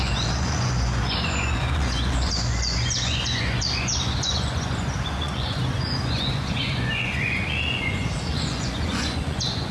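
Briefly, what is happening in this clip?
Small songbirds chirping.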